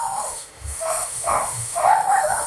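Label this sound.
dog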